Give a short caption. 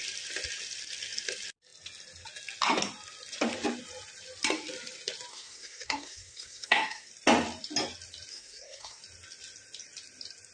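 Sliced onion sizzling in hot oil with whole spices in an aluminium pressure cooker. After a brief cut the sizzling is quieter, and a spatula scrapes and knocks the pan several times.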